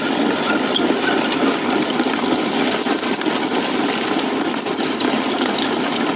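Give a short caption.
Potter's wheel spinning with a steady, rapid mechanical rattle while wet clay is thrown on it. A few short spells of high chirping come and go over it.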